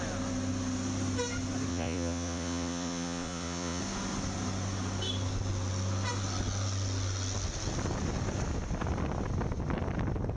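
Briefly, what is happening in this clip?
A vehicle's engine running with a steady low hum under road and wind noise, heard from inside the moving vehicle.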